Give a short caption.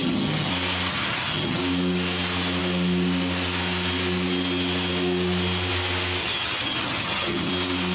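Griot's Garage 6-inch dual-action polisher running on a car's paint.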